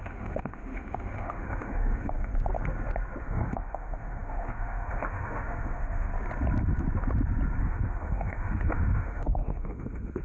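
Muffled water sloshing and gurgling heard through a waterproof GoPro's housing held about an inch under the river surface, with scattered small clicks. A low rumble swells about six and a half seconds in, and a sharp knock comes near the end.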